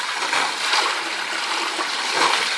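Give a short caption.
Shallow water being swept across the floor of an emptied pool with a push broom: repeated splashes and swishes over a steady trickle of water running off the edge.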